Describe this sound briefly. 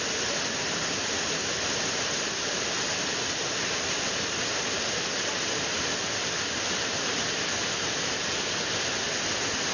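A waterfall in heavy flow after the return of the rains: a steady, even rush of falling water.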